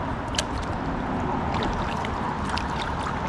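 River water moving against a plastic kayak hull in a steady wash, with a few light clicks from the fishing gear.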